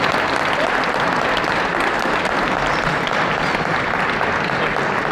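Audience applauding steadily, with single sharp claps standing out several times a second over the general clapping.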